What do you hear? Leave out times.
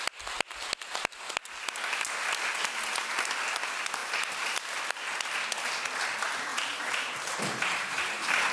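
Audience applauding after a spoken-word performance.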